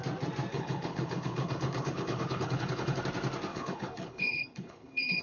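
CNY portable embroidery machine stitching rapidly with an even needle clatter. Its whine rises and then falls as it slows and stops about four seconds in. Then it beeps twice.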